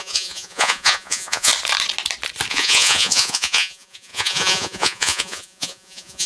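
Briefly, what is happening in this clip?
Kinder Joy eggs being unwrapped by hand: the foil wrapper crinkles and tears in repeated short bursts, mixed with sharp clicks as the plastic egg shells and the folding spoon are handled.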